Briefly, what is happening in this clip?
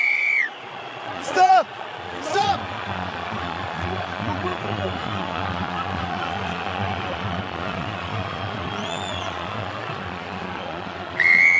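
Rugby referee's whistle.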